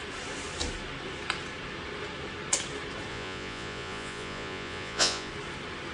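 A stack of woven placemats being set down and handled on a wooden tabletop: four light taps and clicks, the sharpest about two and a half and five seconds in, over faint room hiss.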